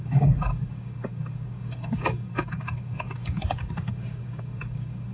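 Computer keyboard typing: scattered keystroke clicks, thickest from about two seconds in, over a steady low hum. A short low thump sounds about half a second in.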